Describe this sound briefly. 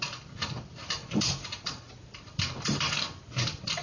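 Screwdriver working the bolts that hold a ceiling fan blade.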